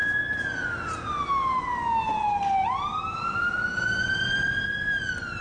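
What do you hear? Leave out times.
Fire engine siren, from a 2004 American LaFrance Eagle pumper, sounding two long wails that rise and fall.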